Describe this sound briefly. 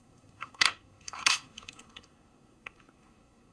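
Desoldering work with a soldering iron and copper solder braid on a fluxed circuit board.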